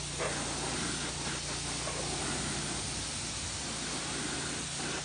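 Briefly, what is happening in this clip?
Kranzle K1322TS electric pressure washer spraying: a steady hiss of the water jet hitting a tyre and wheel well, with the low hum of the washer's motor and pump underneath.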